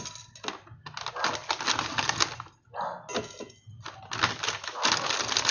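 Thin plastic noodle bag crinkling and rustling as hands grip it and pull dry rice vermicelli out of it, in two long runs with a short pause about two and a half seconds in.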